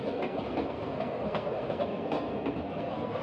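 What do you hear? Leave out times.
Southern Railway U class 2-6-0 steam locomotive No. 31806 pulling away under load: a steady rhythm of exhaust chuffs over the hiss of steam, with its coaches' wheels clattering over the rail joints and points as they roll past.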